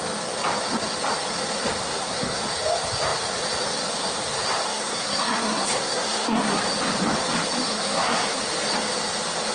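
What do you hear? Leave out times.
Canister vacuum cleaner with hose and wand hoovering carpet, its motor running with a steady whine and hiss.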